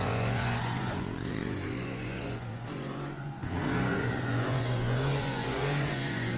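Honda CRF110F mini dirt bike's small single-cylinder four-stroke engine revving as it is ridden, its pitch climbing and dropping several times as the throttle is opened and eased off, including while the front wheel is lifted in a wheelie.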